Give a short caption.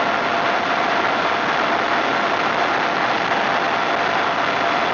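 A radio-controlled A-10 model plane's motors running at a steady high throttle in flight, a constant whine with overtones, over a loud rush of wind across the onboard camera.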